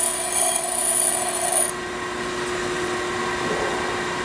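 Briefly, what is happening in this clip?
Pedestal grinder's abrasive wheel grinding a high-speed steel fly-cutter tool bit in two passes.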